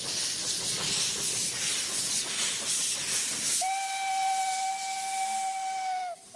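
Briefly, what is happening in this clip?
Steam locomotive setting off.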